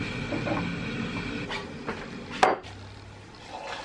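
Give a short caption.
Stainless-steel electric kettle heating with a steady rushing hiss.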